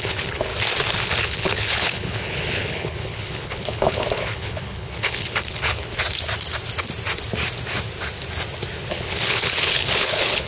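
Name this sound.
leaf litter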